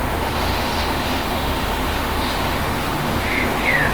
Eggenberg, Graz, Österreich - Birds and more....
Nice recording from our balcony with a Zoom H4n and a Rode NTG-1